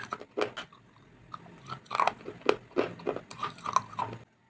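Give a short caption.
A person biting and chewing hard, dry chunks of edible earth (baked clay or shale) close to a clip-on microphone: runs of sharp crunches, with short pauses between bites.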